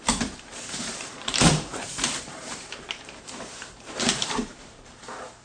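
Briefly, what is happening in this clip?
Large corrugated cardboard shipping box being opened by hand: the flaps scrape and knock as they are pulled apart.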